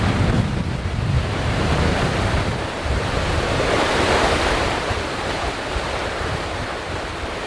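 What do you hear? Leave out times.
Steady rushing of a waterfall, Otodome Falls, swelling and easing a little at times.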